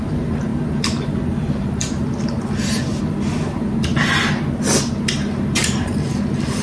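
Close-miked eating sounds: instant noodles slurped and chewed, with short clicks and scrapes of a fork and spoon on the plate, about once a second, over a steady low hum.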